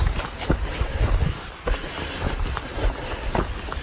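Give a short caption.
Footsteps of a hiker walking on a dirt forest trail, with irregular low thuds from the steps and light scuffs.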